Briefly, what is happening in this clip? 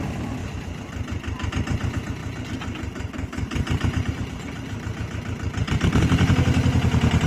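Mahindra Jivo 245 DI tractor's two-cylinder diesel engine running with an even beat while pulling a tine cultivator through the soil.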